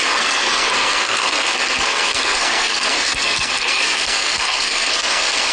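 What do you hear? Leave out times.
Hockey arena crowd cheering loudly and steadily as two players fight on the ice, heard through a TV broadcast, with a few low thumps.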